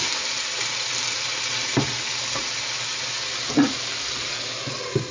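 Mixed vegetables sizzling as they fry in a pan, the hiss easing slightly near the end. A few soft knocks break in, the sharpest about three and a half seconds in.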